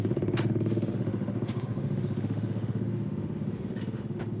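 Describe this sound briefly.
A motorcycle engine starts up close by and runs with a rapid, even pulse.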